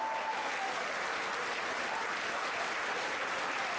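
Audience applauding steadily in a large room.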